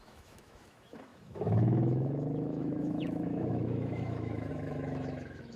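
African elephant giving one long, low call of about four seconds, starting about one and a half seconds in and fading out near the end.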